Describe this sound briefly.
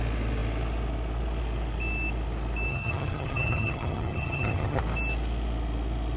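Takeuchi TB325R mini excavator's diesel engine running steadily under hydraulic load as it digs.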